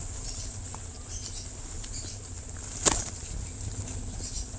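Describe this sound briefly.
A flock of domestic pigeons crowding in to feed: wings flapping and scuffling, scattered sharp clicks of pecking, and some cooing.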